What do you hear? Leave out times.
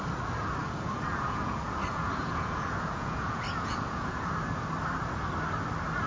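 Steady chatter of many birds calling at once.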